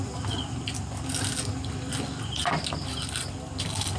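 Crispy fried crab shells being broken apart by hand and chewed: scattered small crackles and crunches, with one louder sharp crack about two and a half seconds in.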